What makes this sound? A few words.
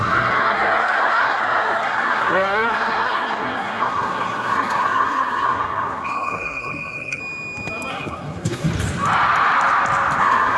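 voices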